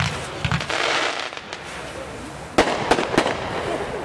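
Galactic Seige 32-shot multi-shot fireworks cake by Cannon firing: sharp bangs of shells bursting, several close together in the first second, then a spell of crackling, then three more bangs about a third of a second apart near the end.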